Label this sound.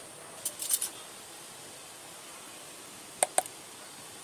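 kitchenware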